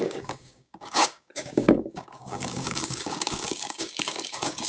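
Plastic shrink-wrap on a baseball card blaster box being torn open and crinkled: a couple of short rips, then steady crackling from about halfway through.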